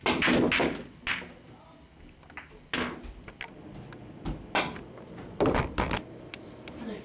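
Pool game on a home table: several loud knocks and clatters as cue balls are struck and balls collide.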